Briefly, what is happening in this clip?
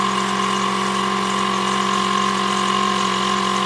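Jeep Wrangler engine idling at about 750 rpm while its engine-driven on-board air compressor runs under load, charging a 6-gallon air tank toward 140 psi.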